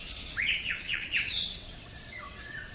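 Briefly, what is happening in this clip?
Songbirds singing.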